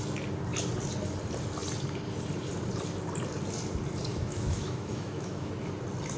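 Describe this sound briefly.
Water poured from a bottle into a glass bowl of dry lentils and broken rice: a steady, quiet pouring and splashing as the grains are covered, with a few small clicks.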